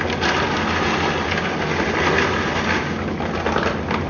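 Frozen peas pouring from a plastic bag into a cast-iron skillet of wet stew filling: soft pattering and a few light ticks, with the bag crinkling as it is shaken out.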